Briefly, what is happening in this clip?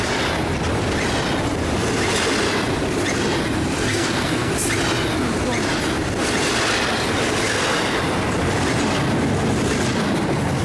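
Double-stack intermodal freight cars rolling past close by.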